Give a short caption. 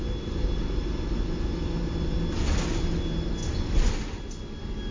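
Cummins ISL diesel engine of a 2004 Gillig Advantage T29 transit bus running, with a faint steady high whine over the engine drone and scattered rattles and clunks from the bus body.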